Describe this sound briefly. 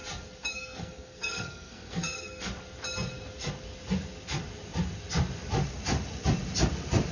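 Class 52.80 steam locomotive 52 8154-8, a two-cylinder 2-10-0, working hard as it pulls its train away.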